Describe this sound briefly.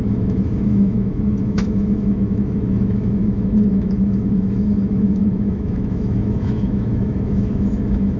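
Steady cabin rumble of an Airbus A220-300 from a front window seat: the drone of its Pratt & Whitney PW1500G geared turbofan engines mixed with airflow noise, holding even throughout.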